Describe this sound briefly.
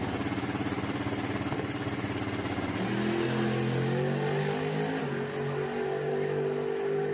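Drag-racing pickup truck's engine revving up and held at steady high revs on the starting line.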